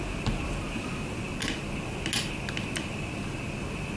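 A few light, sharp clicks and taps, about five spread over the few seconds, the loudest about halfway through, from tweezers and a small circuit board being handled on a workbench during SMD soldering. A faint steady high whine runs underneath.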